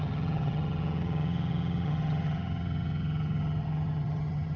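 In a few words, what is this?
water pump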